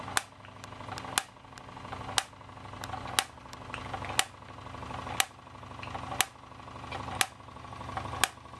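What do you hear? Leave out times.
Gas-fired Jensen 35 model steam engine running steadily and driving toy workshop machines through line shafting and belts.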